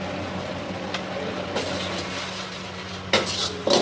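Metal ladle scraping and clanking against a wok as food sizzles in it, over a steady low hum. Sharp clanks about two seconds in and twice more near the end, the last the loudest.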